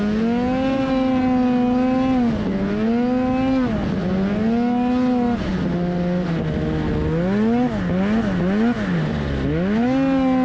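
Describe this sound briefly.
Arctic Cat two-stroke snowmobile engine under way, revving up and easing off again and again as the throttle is worked, its pitch swooping up and falling back.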